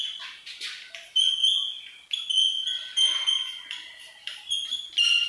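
Chalk writing on a blackboard: a run of short, high-pitched squeaks mixed with brief scratchy strokes, about two a second, the loudest squeak near the end.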